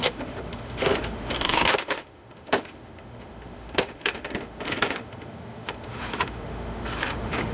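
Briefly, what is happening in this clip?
Plastic housing of an HP printer-scanner being pried and pulled apart by hand: irregular clicks, snaps and knocks as panels come loose and the printer is handled.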